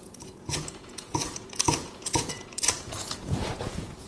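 Chinese cleaver cutting spring onion stalks into short lengths on a wooden chopping block, a light knock of the blade on the wood about every half second.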